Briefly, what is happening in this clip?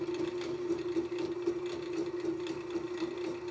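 Benchtop drill press running steadily with a constant motor hum, its bit working into a hardened steel linear-bearing carriage to spot a centre divot.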